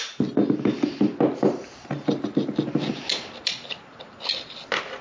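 Rusted small DC motor from a linear actuator being worked apart by hand, its metal end cap and armature grating and clicking against the can. There is a quick run of rough scraping clicks for about two and a half seconds, then a few scattered clicks.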